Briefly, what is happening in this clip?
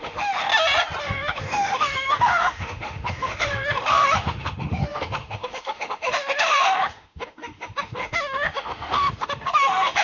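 A hen squawking and cackling over and over in loud agitated calls as she attacks a downed bird of prey.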